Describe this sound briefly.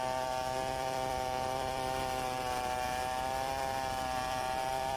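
Stihl 070 chainsaw, a large two-stroke, ripping lengthwise through a log under steady load.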